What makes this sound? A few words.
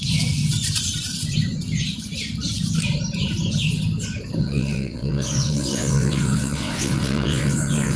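bird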